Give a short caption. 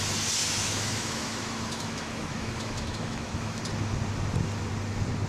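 Bus engine running with a steady low hum.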